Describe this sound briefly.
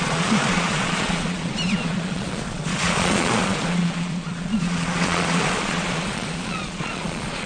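Ocean surf surging and washing in waves over a low steady hum.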